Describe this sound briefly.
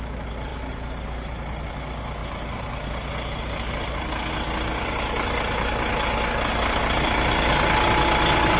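DAF XF 105.410 truck's PACCAR MX 12.9-litre six-cylinder diesel idling steadily.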